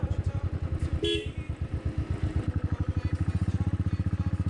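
Royal Enfield motorcycle engine running with a steady, rapid thumping exhaust beat while riding. A short horn toot sounds about a second in.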